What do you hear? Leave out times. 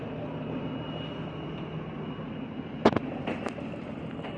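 Houseboat's engine running steadily as the boat cruises.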